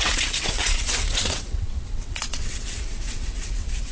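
Foil wrapper of a trading-card pack being torn open and crinkling for about the first second and a half, then a few faint clicks as the cards are handled.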